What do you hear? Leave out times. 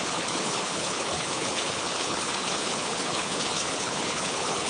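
Steady rain-like hiss with a few faint scattered ticks, unchanging throughout.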